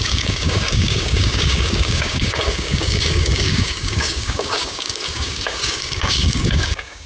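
Eggs sizzling in a skillet on a two-burner camp stove, with a spatula scraping and knocking against the pan as they are stirred. The sound cuts off near the end.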